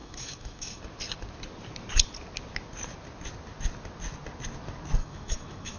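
Pin vise with a 2.2 mm twist drill turned by hand, cutting through a black plastic model-railway part: a faint, irregular run of short, scratchy clicks, a few a second, as the bit bites and shaves the plastic.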